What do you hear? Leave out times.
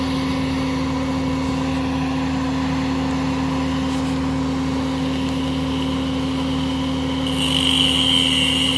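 Bobcat skid-steer loader's diesel engine running steadily nearby.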